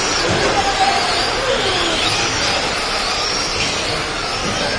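Tamiya Euro truck racing trucks' electric motors whining as the trucks race, the pitch rising and falling as they speed up and slow down through the corners, over a steady hum of running motors.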